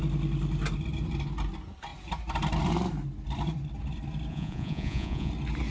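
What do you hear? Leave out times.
Chevrolet Monte Carlo's 383 small-block V8 running steadily and loudly.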